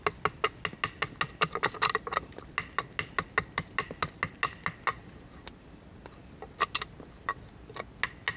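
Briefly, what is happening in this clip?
Axe chopping into a log.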